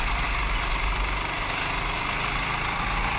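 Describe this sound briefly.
Go-kart engine running at speed, its pitch slowly rising and falling as the kart speeds up and slows through the turns, with wind buffeting the onboard microphone. A few sharp knocks stand out.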